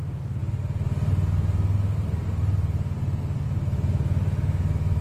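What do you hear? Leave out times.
Cat 3208 turbodiesel V8 of a 1987 Ford C8000 fire engine running under way, heard from inside the cab as a steady low drone.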